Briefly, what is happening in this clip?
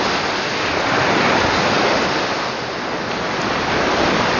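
Ocean surf.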